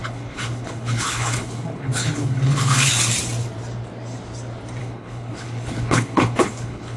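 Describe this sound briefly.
A person rummaging for a paper cup: rustling.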